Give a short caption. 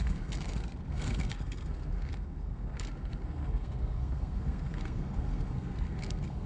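Engine and road noise heard from inside a moving car's cabin, with a low steady rumble and scattered knocks and rattles.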